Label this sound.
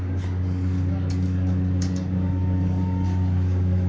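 elevator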